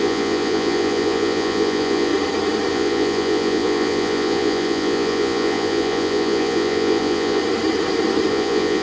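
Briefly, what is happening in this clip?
Steady whirring hiss of a running machine.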